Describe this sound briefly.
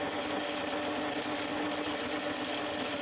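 Drill press running steadily with a homemade one-sided tool-steel boring cutter cutting inside a VW Beetle 1200 crankcase's cylinder bore. It makes an unbroken cutting hiss over a constant motor hum and whine. The cut is enlarging the bore to fit 1600 barrels.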